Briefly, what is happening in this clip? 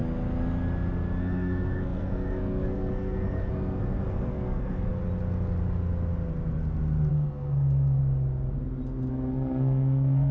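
BMW E36 328i's straight-six engine through a loud aftermarket exhaust, heard from inside the cabin under hard driving. The engine note climbs in pitch and drops back several times as the driver accelerates and changes gear.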